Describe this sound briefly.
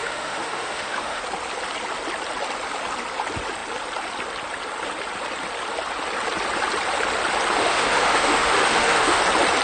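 Steady splashing of water from pool water features, fountain bowls and a rain curtain spilling into the pool.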